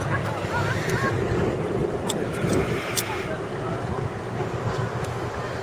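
Distant traffic as a low, steady rumble, with faint indistinct voices and a brief rush of noise about two and a half seconds in.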